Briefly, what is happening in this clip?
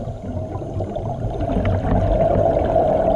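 Scuba regulator exhaust bubbles heard underwater.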